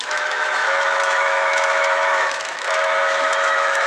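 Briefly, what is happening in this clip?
Model train cars rolling along the track, a steady rolling noise with light wheel clicks.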